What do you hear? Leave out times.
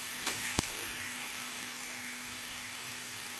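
Dried salted squid, tomato, chillies and petai sizzling as they are stir-fried in margarine in a stainless steel wok, being cooked until half done. A metal spatula scrapes and clicks against the pan now and then.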